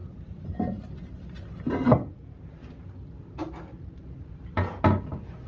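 Porcelain toilet tank lid being lifted off and handled, knocking against the ceramic tank in a few hard clunks, the loudest about one and a half seconds in and a quick double knock near the end.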